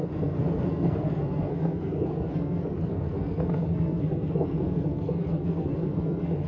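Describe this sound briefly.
Electric commuter train running along the line, heard from aboard: a steady rumble of wheels on rails and running gear.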